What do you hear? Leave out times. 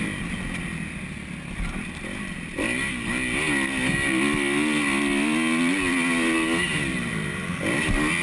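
Kawasaki KX250F's 250 cc four-stroke single-cylinder engine ridden hard on a motocross track, revving up and falling off again and again with the throttle.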